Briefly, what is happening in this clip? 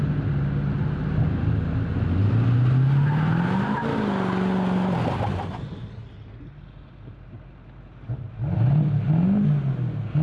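Lifted diesel pickup truck's engine revved hard again and again, its pitch swelling up and falling back in about five surges.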